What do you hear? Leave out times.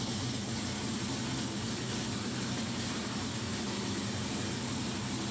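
1971 Camaro's carbureted stroker V8 idling steadily right after a cold start, engine still cold.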